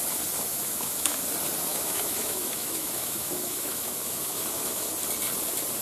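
Sika deer eating feed from a trough: a steady crackling, rustling noise, with one sharp click about a second in.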